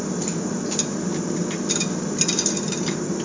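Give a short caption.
A steady low mechanical hum.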